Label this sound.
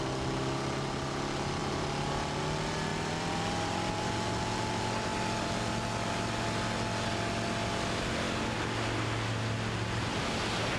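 light aircraft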